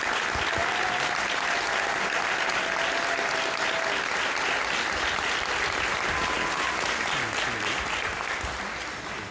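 Audience applauding, the clapping thinning out and dying away over the last couple of seconds.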